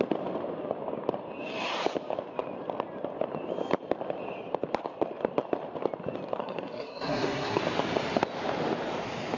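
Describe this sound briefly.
Many consumer fireworks and firecrackers going off at once: a continuous rattle of bangs and crackling, with a few short descending whistles.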